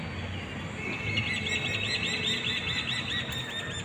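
A bird calling a rapid run of high, evenly repeated chirps, about four or five a second, from about a second in until near the end, over a steady low background rumble.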